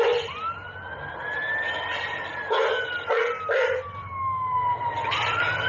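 An American Akita barks sharply four times, once at the start and three times in quick succession about two and a half to three and a half seconds in, over an emergency-vehicle siren that wails, rising, falling slowly and rising again near the end.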